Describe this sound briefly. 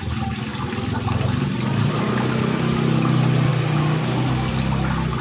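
Water trickling down a ridged stone water-wall fountain and splashing steadily into the pond basin below.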